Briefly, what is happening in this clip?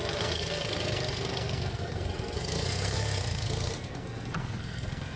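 Wind on the microphone and road noise from a bicycle ride, with motor traffic passing.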